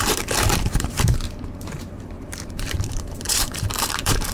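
Foil wrapper of a Panini Mosaic trading-card pack being torn open and crinkled by gloved hands, in crackly bursts near the start and again near the end.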